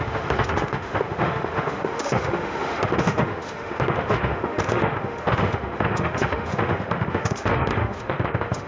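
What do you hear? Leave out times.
Aerial firework shells bursting at a fireworks display.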